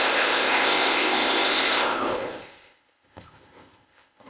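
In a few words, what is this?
wood lathe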